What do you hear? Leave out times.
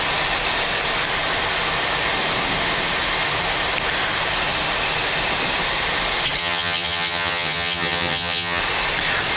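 Steady rushing noise on a Boeing 737-800 flight deck in descent: airflow and engine noise.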